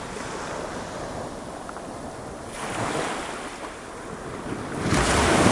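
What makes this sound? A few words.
sea waves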